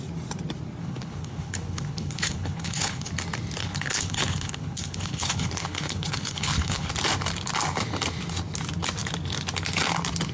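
Irregular crinkling and crackling of clear plastic card holders and a foil trading-card pack wrapper as they are handled and the pack is torn open.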